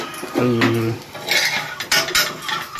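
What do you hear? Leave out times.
Kitchen utensils clinking and knocking against cookware.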